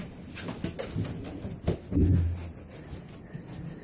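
A few light taps and knocks, then one heavy thump a little after two seconds in, with a short low rumble after it.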